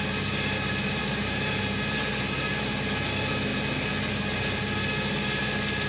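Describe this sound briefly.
Tractor engine running steadily under load while driving a round baler through its PTO shaft, with the baler's machinery turning.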